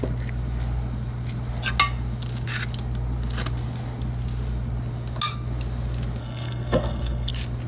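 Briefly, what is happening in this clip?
Soft pats and squishes of wet hands pressing and shaping sticky rice dough around a minced-meat filling for rice kubba, with a few sharp clinks.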